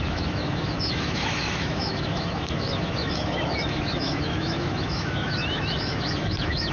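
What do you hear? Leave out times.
A large flock of shorebirds calling on a tidal mudflat: many short, high chirps overlapping without a break, over a steady background hiss.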